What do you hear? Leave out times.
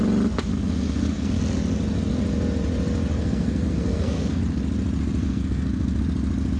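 ATV engines running at a steady idle.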